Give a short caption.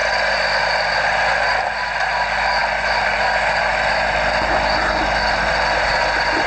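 Honda TX130 mini tractor's diesel engine running steadily as the tractor drives around.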